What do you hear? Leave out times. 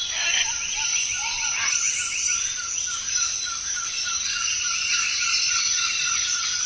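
Rainforest soundscape: many different birds calling and chirping in short phrases over a steady high insect drone and a rapidly pulsing trill.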